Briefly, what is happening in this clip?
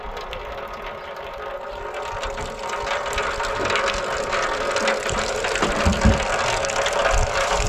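Steady rain falling hard, a dense patter of drops.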